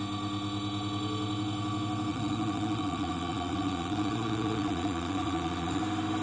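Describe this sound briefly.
EBM-Papst W2E200 80 W AC axial fan spinning up on 60 Hz mains: a steady electrical hum under rising air noise, with a thin tone that climbs slowly in pitch as the fan gains speed.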